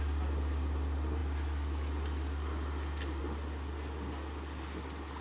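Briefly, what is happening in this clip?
Steady low drone of a boat's machinery running.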